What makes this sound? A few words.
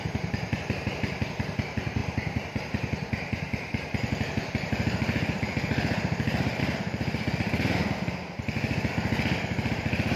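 motor scooter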